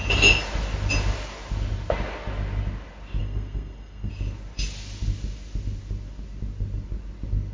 Buchforst, Köln, Deutschland - Cologne, Buchforststraße 102, movie set
Inside a small living room of a rentable flat during the shot of a movie. The voice of the editor and his time, then the silence of the team, while the actors perform the last take of the day. Finally the sound of the team applause.
soundmap nrw - social ambiences, art spaces and topographic field recordings
Deutschland, European Union, 11 July, 18:00